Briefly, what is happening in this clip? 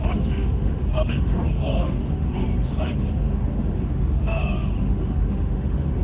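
Steady low drone of a semi truck's engine and road noise heard inside the cab while driving, with a man talking over it.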